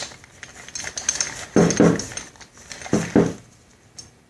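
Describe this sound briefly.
Intermittent metallic clinking and rattling as nuts are spun off the hub of a walk-behind mower's drive (clutch) disc with a socket on a nut driver handle, with small steel parts and tools handled in between.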